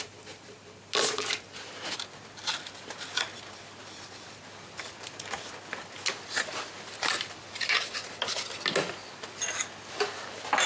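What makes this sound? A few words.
cordless drill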